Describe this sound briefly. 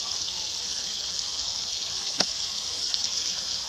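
Small water cascade running steadily over rocks, a continuous trickling and splashing, with a few faint ticks now and then.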